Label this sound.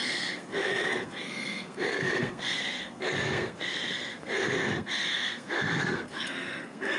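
breathing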